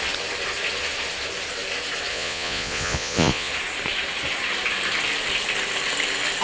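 Eggplant and potato pieces sizzling steadily in oil in an aluminium pot on a gas stove, with a single soft knock a little before the midpoint.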